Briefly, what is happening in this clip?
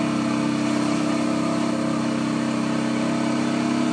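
A small engine running steadily at an even speed, its pitch and loudness holding constant.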